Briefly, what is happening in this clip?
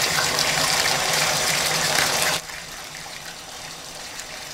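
Birds chirping over a faint low hum.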